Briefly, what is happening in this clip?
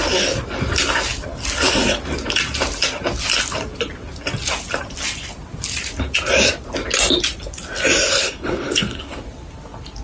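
Wet chewing and lip smacking with sharp mouth clicks, and fingers mixing rice on a plate, coming and going irregularly.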